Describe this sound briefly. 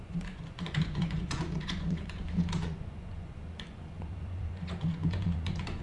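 Typing on a computer keyboard: irregular runs of keystrokes.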